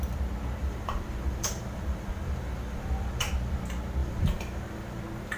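Eating sounds: about seven sharp, irregularly spaced clicks from a spoon and utensils against the dishes and from chewing, over a steady low hum.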